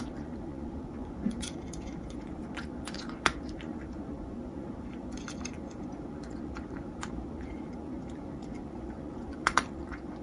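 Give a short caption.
A cat chewing dry kibble: irregular crisp crunches, a few louder than the rest, over a faint steady low hum.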